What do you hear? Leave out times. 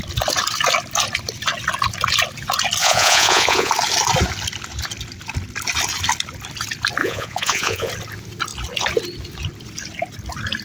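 Shallow lake water splashing and dripping around a wire keep net full of live rudd, in many small splashes.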